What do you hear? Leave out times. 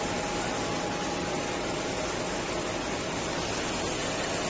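Gypsum board production line running: a loud, steady machinery noise with a faint steady hum, with no distinct knocks or strokes.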